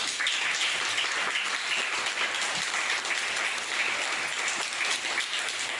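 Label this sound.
applause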